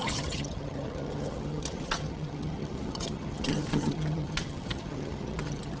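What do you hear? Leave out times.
Open hearth fire crackling.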